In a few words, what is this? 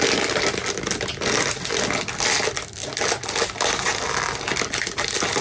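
snack bag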